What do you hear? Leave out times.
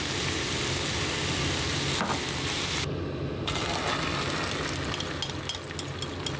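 A knife cuts through broccoli on a wooden chopping board with a few short knocks.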